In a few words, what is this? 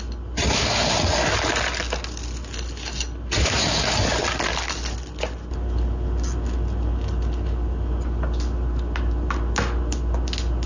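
granola pouring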